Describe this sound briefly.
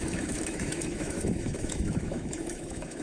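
Mountain bike rolling down a dirt trail: tyres on loose ground with a constant clatter of rattles and clicks from the bike, swelling louder a few times.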